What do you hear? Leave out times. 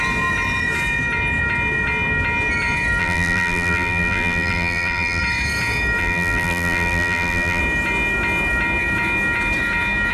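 Freight train of refrigerated boxcars rolling past at trackside: a steady, loud rumble of wheels on rail with some clickety-clack. Several steady high ringing tones sound over it without a break.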